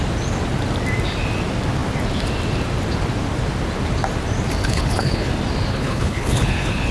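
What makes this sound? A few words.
birds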